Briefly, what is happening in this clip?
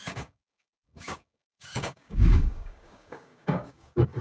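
Cordless drill-driver driving screws into melamine-faced board in short runs that cut off abruptly, mixed with the rubbing and knocking of panels being handled.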